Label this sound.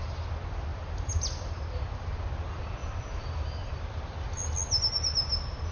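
bird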